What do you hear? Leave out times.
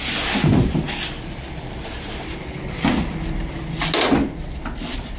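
Cardboard box and packing being handled as an overlocker is lifted out of its carton.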